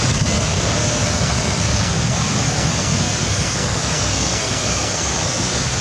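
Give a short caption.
Storm wind gusting with heavy rain: steady loud rushing hiss over a heavy low rumble of wind buffeting the microphone.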